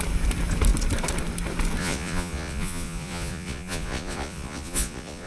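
Mountain bike riding down rough trail: tyres rolling over dirt and rock with frequent clacks and rattles from the bike, getting quieter toward the end.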